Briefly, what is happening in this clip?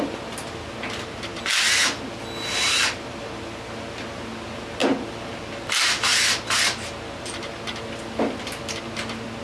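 Tools working on the engine's top end while the rocker arms are removed: irregular short bursts of tool noise and sharp metallic clicks and knocks. A steady hum runs underneath.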